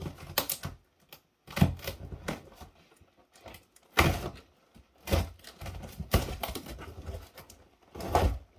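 Packing tape on a cardboard box being slit and torn along the seam and the cardboard flap pulled open: a run of uneven scraping, tearing rasps and cardboard knocks, with several louder strokes among quieter rustling.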